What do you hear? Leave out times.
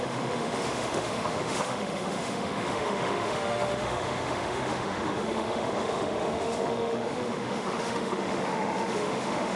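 Inside a Dennis Arrow bus under way: the diesel engine and ZF automatic gearbox run steadily under the rattle of the body and fittings.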